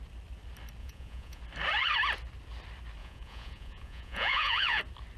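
Spinning reel's drag buzzing as a hooked fish pulls line: two short runs, about two seconds in and again near the end.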